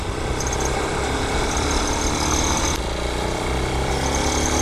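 Vitacci Raven 250's single-cylinder, air-cooled 229cc engine running under way, with road and wind noise; the engine pitch rises near the end as the bike speeds up. A thin high tone comes and goes above it.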